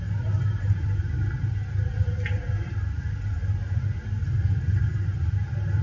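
Low, steady rumble of room noise in a large hall, with a single faint click about two and a half seconds in.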